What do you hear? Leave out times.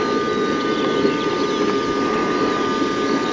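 A steady mechanical hum with a thin, steady high whine over it, and many short faint chirps higher up.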